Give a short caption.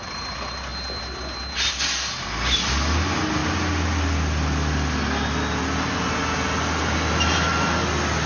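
Heavy diesel dump trucks running under load at low speed, a steady low engine drone.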